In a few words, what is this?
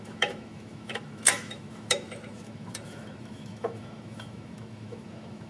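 hand tools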